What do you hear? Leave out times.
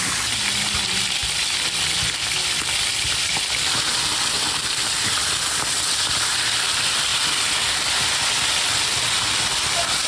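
Oil sizzling steadily as whole fish fry in a frying pan.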